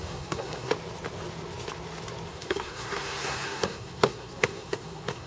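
A toddler's footsteps on stone patio pavers in oversized adult shoes: scattered, irregular light taps and scuffs.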